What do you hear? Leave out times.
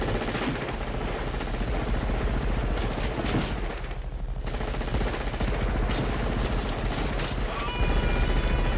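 Continuous automatic gunfire from several guns firing at once, a dense, unbroken fusillade.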